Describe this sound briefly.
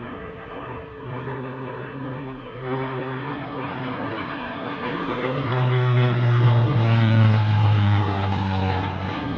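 Alenia C-27J Spartan's twin Rolls-Royce AE 2100 turboprops and propellers as the aircraft passes overhead.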